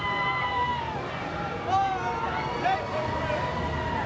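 Riders on a spinning amusement ride yelling and screaming: long held screams, then short shouts about two and three seconds in, over a steady low rumble from the running ride.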